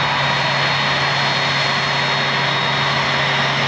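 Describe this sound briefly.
Airbus A300-600 airliner taxiing, its twin turbofan jet engines at low thrust: a steady rushing whine over a low hum.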